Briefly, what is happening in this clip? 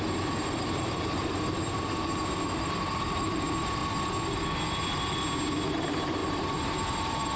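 Mosquito XET kit helicopter's turbine engine and rotor running steadily, heard from the open cockpit: a steady high whine over a low rumble.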